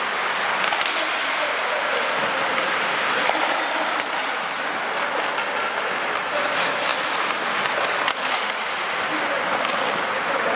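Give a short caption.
Ice hockey play on an indoor rink: skate blades scraping the ice, sticks and puck clacking, and sharp knocks of the puck or players hitting the boards, with players shouting to each other.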